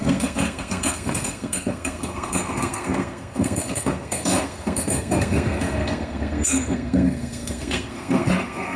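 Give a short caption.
Hands fitting an extension onto an electrical box: scattered small clicks and taps of parts being handled and pressed into place.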